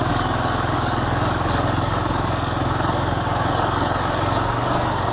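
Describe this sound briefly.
ATV engine running steadily while riding along a dirt trail, a constant low drone with no change in revs.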